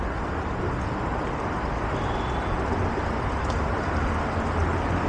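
Steady city street noise with a low rumble of road traffic passing.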